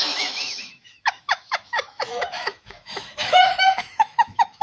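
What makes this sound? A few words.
laughter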